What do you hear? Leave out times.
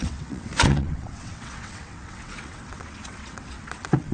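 Doors of a Ford van being handled and shut: a few sharp clunks and knocks.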